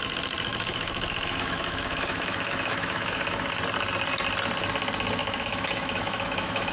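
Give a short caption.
MF Twin toy steam engine running steadily on live steam with a rapid, even beat, driving the belts and line shafts of a Jensen 100 toy workshop.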